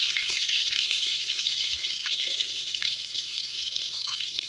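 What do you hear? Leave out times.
Green chillies and curry leaves sizzling loudly in hot oil in a metal kadai: a tempering for curd rice.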